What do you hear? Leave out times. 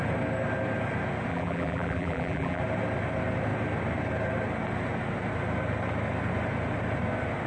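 Cabin noise of a Solaris Urbino IV 12 city bus on the move: steady running noise from the drivetrain and road, with a faint steady whine above it.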